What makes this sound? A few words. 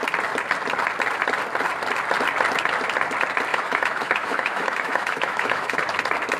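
applause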